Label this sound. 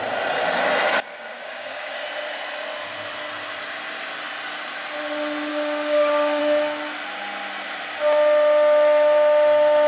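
CNC router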